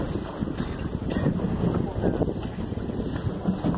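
Steady low engine rumble, with wind noise on the microphone.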